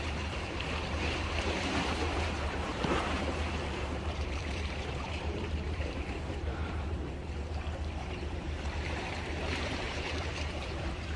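Seawater washing against breakwater tetrapods: a steady, even wash with a constant low rumble underneath.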